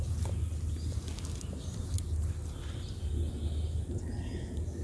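Rustling and scattered small clicks of a nylon cast net and dry grass being handled as fish are picked out of it, over a low steady hum.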